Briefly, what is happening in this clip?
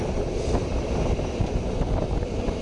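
Motorcycle ride heard from a helmet-mounted camera: heavy wind buffeting on the microphone, with the Suzuki V-Strom's V-twin engine running underneath.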